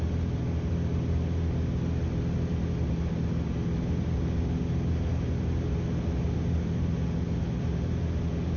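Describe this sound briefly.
Cessna 152's four-cylinder Lycoming O-235 engine and propeller in cruise flight, a steady drone as heard inside the small cockpit.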